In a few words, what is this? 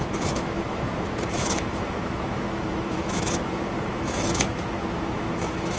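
scissors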